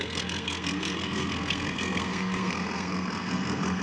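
Tractor diesel engine running steadily under load while pulling a rotavator through the field.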